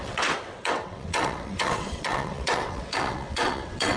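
A hammer striking steel pipework in a steady rhythm, a little over two ringing blows a second, during an oilfield rig-down.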